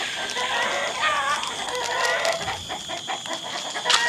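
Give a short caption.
Domestic chickens clucking, short calls repeated again and again.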